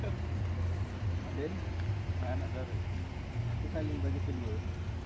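People talking faintly over a steady low rumble.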